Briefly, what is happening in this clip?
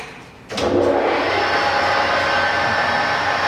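A few light clicks.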